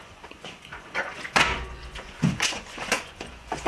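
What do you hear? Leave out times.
A string of knocks and thuds from a partly filled plastic bottle being flipped and set down on a glass table top.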